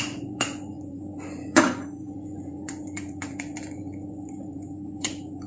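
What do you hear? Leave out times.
Egg soup heating in a steel pot on a gas burner: irregular small clicks and pops over a steady low hum.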